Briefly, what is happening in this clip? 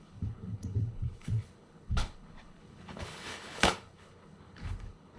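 Gloved hands handling small fishing-reel parts (the gear and its washers) on a workbench.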